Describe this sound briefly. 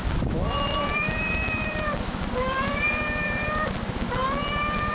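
Recorded cat meows played back from a computer.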